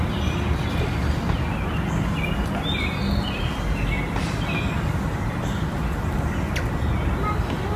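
Steady low outdoor background noise with faint, scattered high chirps, a few of them clustered about two to three seconds in.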